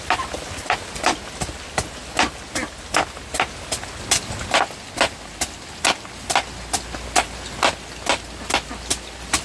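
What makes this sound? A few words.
knife chopping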